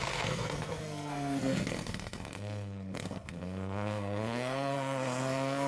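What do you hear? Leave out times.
Peugeot 208 rally car at full stage speed: the engine note drops as it lifts off for a bend.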